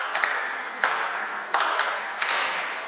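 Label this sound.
clapping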